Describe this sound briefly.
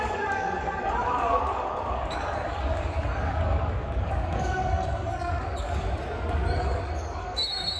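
Basketball dribbled on a hardwood gym floor during game play, with players, coaches and spectators calling and talking. Everything echoes in the large gym.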